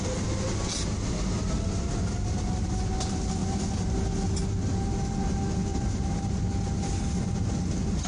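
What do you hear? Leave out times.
The Boeing 777's twin Rolls-Royce Trent 800 turbofan engines heard from inside the cabin during the takeoff roll.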